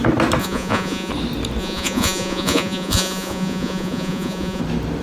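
Metal spoon clinking against a glass bowl of oatmeal, several sharp separate clicks spread out over a few seconds.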